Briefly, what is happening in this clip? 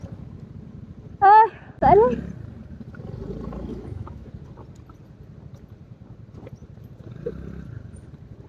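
Motor scooter engine running low under a rough, rumbling ride over loose rocks, with scattered small knocks from stones under the tyres.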